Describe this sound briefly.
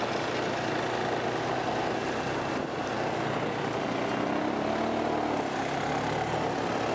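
Quad (ATV) engine running steadily at close range, one unbroken drone with no let-up.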